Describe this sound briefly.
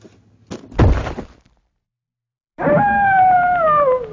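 A sharp knock.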